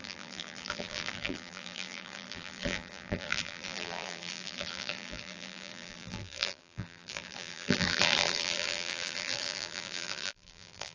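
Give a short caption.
Tap water running over potatoes in a bowl in a stainless sink while hands scrub them, with a louder rush of water just before the cut.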